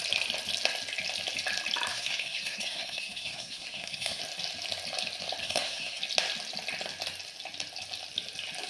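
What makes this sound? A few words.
frying oil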